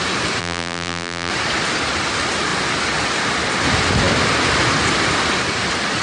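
Heavy storm downpour falling in a steady, even hiss, with a brief low rumble about three and a half seconds in.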